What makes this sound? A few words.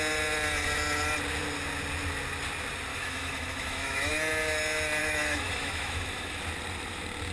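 motorized bicycle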